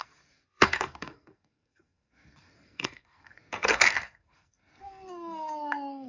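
Hard plastic toy-kitchen pieces clattering: toy vegetables and utensils knocking against a toy pot, in a few sharp knocks, the loudest about three and a half seconds in. Near the end there is a short vocal sound that falls slightly in pitch.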